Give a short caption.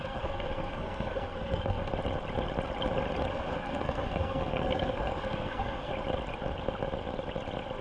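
Flowing stream water heard through an underwater camera: a steady, muffled rushing with uneven low rumbling.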